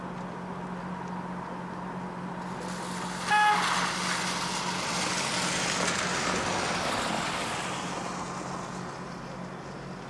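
A short vehicle horn toot about three and a half seconds in, the loudest sound, followed by a passing vehicle's road noise that swells and then fades, over a steady low hum.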